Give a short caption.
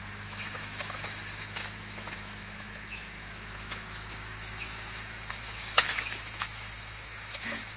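Steady high-pitched insect drone of a tropical forest, with a low steady hum beneath it and a few sharp clicks scattered through.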